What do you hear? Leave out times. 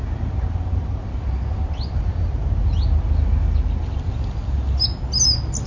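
Small birds chirping.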